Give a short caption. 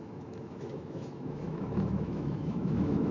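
Medium-size route bus running, heard from inside the cabin, with light rattles and clicks throughout.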